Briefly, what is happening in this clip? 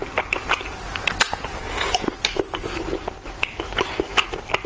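Bar of milk chocolate being bitten and chewed close to a clip-on microphone: many small sharp snaps and wet chewing clicks throughout.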